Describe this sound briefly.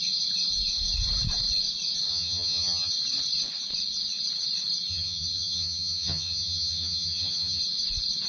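Night insects chirring steadily in a continuous high trill.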